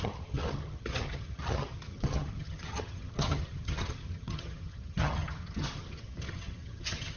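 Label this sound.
footsteps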